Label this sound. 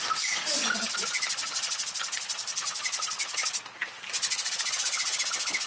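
air pump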